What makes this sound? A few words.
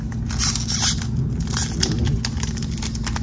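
foil wrapper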